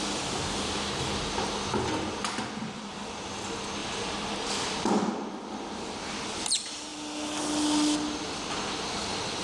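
Automatic labeling machine running: a steady mechanical whir from its conveyor and label applicator, broken by a few sharp knocks and, twice, a short low hum.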